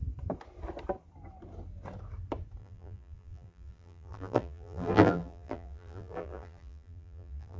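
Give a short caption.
Scattered clicks and knocks from a scooter-style electric bike being handled at the handlebars.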